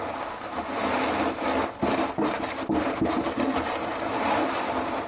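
Hands rummaging deep inside a cardboard box of packed plants: rustling and scraping of cardboard and packing, with a few sharper crackles between about two and three seconds in.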